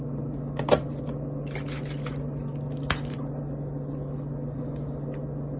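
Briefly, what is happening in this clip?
Steady low hum of a running kitchen appliance.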